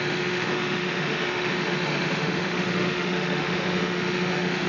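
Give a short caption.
Food processor motor running steadily, its chopper blade grinding fresh strawberries and dates into jam.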